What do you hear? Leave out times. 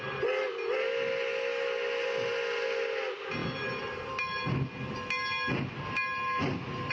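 The steam whistle of Pere Marquette 1225, a 2-8-4 Berkshire steam locomotive, blows a long chord whose pitch bends as it is played.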